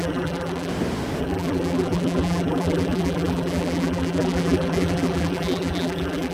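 Steady rushing wash of ocean surf, rising and falling slowly, with wind on the microphone.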